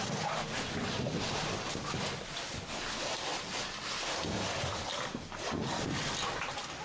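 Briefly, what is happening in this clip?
Rustling and scraping of a caving suit and gear against rock in a tight passage, with irregular scuffs and knocks.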